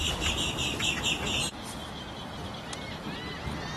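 A bird calling in a quick series of short chirps, about four a second, over a low rumble. The sound cuts off abruptly about one and a half seconds in, leaving quieter ambience with a few faint whistled bird calls near the end.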